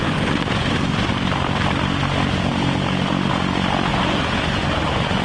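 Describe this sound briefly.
CH-53 heavy-lift helicopter hovering low with a sling load on its cargo hook, its rotor and turbine engines running steadily and loudly.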